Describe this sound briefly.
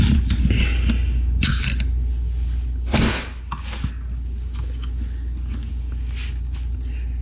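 Aluminium beer can being opened: a few clicks and taps as it is handled.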